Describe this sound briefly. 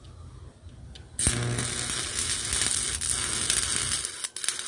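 Electric arc welder crackling while welding steel parts.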